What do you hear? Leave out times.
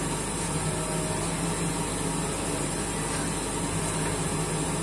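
Five church bells tuned to E-flat (E♭3, F3, G3, A♭3, B♭3), rung by hand from ropes. They swing and ring together in a dense, continuous, overlapping wash with no separate strokes, heard from the ringing chamber.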